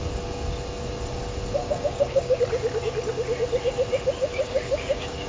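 A bird calling: a rapid run of short, low hooting notes, about seven a second, that starts about two seconds in, dips in pitch and climbs again, and stops after about three and a half seconds. A faint, high, regular pulsing, like an insect, runs underneath.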